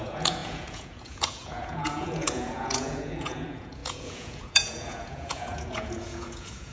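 A person chewing and biting food close to the microphone: wet chewing with scattered sharp crunches and mouth clicks, the loudest about four and a half seconds in.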